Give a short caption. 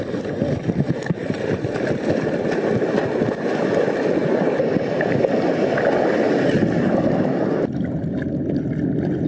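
Ocean surf and splashing water as waves break and churn.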